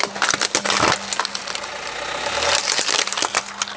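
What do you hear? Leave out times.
Plastic toys cracking and snapping under a slowly rolling car tyre, in about six separate crushes. Each is a quick cluster of sharp cracks over the car's steady engine noise.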